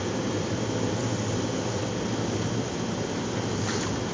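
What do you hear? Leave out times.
Silage round baler-wrapper running, turning a round bale in stretch film.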